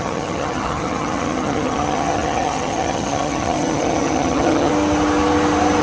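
S&T TIPL-4 tool room lathe running: a steady hum with a faint whine, growing slightly louder near the end. There is no knocking or rattle, the sign of a smooth-running spindle with no extra noise.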